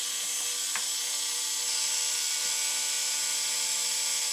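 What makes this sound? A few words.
electric drill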